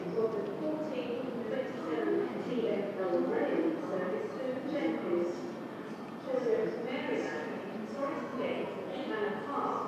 London, Stratford UK - Stratford, London Train Station - National Rail
Shotgun mic recording in Stratford Station, Freight Trains and Passenger Trains passing through the station. Very cold day.